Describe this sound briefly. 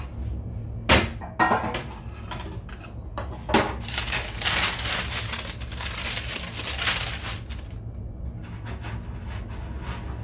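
Metal baking pans knocked and set down on a countertop with sharp clacks, and parchment paper rustling in two long stretches as it is pressed into the pans to line them.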